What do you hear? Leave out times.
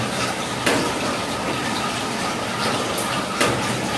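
Steady running water, an even rushing noise with a faint thin steady tone through it and a few soft clicks here and there.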